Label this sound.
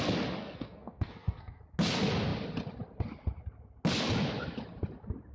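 fireworks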